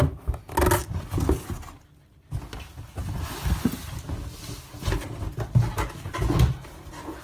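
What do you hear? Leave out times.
Hands unpacking a cardboard shipping box and handling plastic protein-powder tubs: irregular knocks, clicks and scrapes of cardboard and plastic.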